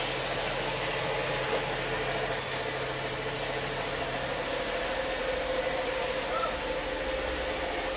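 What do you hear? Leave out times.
Compressed-air paint spray gun hissing steadily as it sprays paint onto a car body, over a steady hum.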